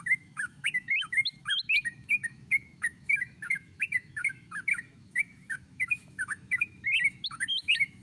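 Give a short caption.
Bird-lure recording of yellow-vented bulbuls combined with ruby-throated bulbuls.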